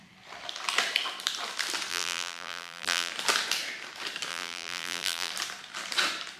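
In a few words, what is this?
wrapper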